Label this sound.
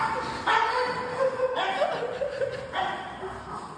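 pet animal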